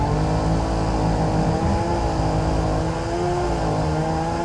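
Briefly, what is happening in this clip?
Gasoline chainsaw running hard, its pitch sagging and recovering as it cuts through wood.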